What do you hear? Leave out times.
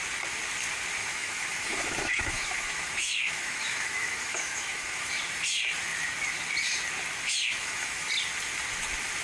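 European starlings feeding at a hanging garden bird feeder: scattered clicks and taps over a steady hiss.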